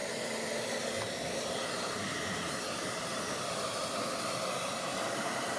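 Pro Moser 3000 W hair dryer running on its first fan level, a steady rush of air with a faint motor whine.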